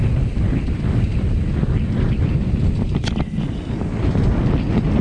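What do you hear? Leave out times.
Heavy wind buffeting the microphone over a low, steady rumble from riding a dirt bike along an enduro trail, with a couple of sharp knocks.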